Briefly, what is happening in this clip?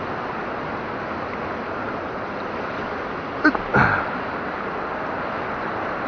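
Steady hiss of river water running over rocks.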